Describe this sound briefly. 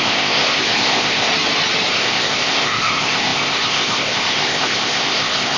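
Homemade sawmill band saw running steadily.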